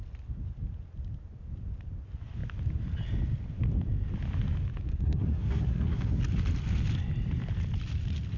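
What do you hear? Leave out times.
Wind buffeting the microphone in a gusting low rumble, over irregular snaps, cracks and scrapes of dry birch sticks being handled and stacked for a fire.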